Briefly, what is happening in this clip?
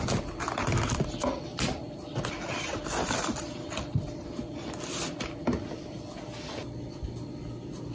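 Paperboard doughnut box being handled as its paper sleeve is slid off and the lid opened: crinkling and scraping with light taps against the tabletop.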